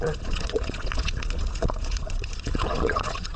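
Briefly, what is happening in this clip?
Water heard from a camera held underwater: muffled sloshing and bubbling over a low rumble, with constant fine crackling.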